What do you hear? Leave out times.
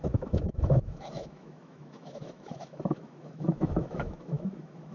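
Irregular knocks, clinks and rustling of hand tools on the pipe fittings at the top of a water heater during installation.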